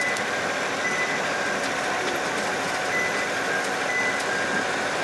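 Sightseeing road train running steadily, a continuous engine and rolling noise, with a few short high beeps at irregular intervals.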